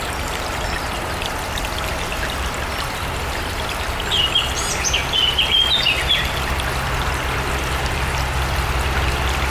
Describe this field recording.
Rivulet in the forest of Baden-Baden, tractor passing by